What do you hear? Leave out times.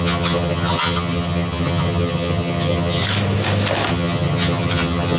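Clear plastic blister packaging being handled.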